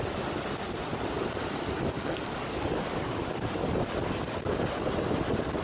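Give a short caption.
River water rushing steadily through a dam gate, with wind on the microphone.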